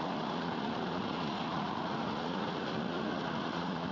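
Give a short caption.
RS-25 liquid-hydrogen/liquid-oxygen rocket engine firing at steady thrust on the test stand: a loud, even rush of noise that holds constant without any change in level or pitch.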